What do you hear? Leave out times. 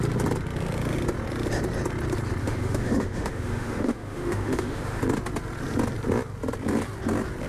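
Yamaha YZ250 two-stroke dirt bike engine running while it is ridden through a muddy rutted trail.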